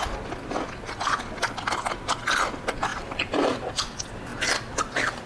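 A person biting and chewing crunchy food, with irregular crisp crunches, the loudest a little after the middle.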